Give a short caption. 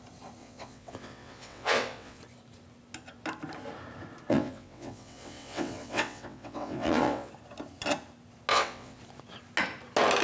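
A T-handle hex key turning M6 screws out of a lathe's steel counter-shaft bracket: scattered small metal clicks and clinks.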